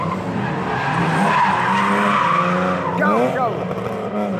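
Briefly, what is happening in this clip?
BMW 3 Series (E36) sedan drift car, its engine revving up and down over and over.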